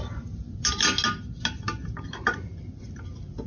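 Steel adjustable wrench clinking against a bolt head and steel bracket as it is fitted and turned, tightening the bolt into a freshly tapped hole in steel tubing. A quick run of light metal clicks, most between about a half and two and a half seconds in, fainter after.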